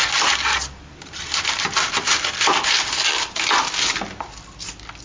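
Kitchen knife cutting through a raw green cabbage on a wooden cutting board: a quick run of crisp, crunchy cuts, with a short pause about a second in, dying down about a second before the end.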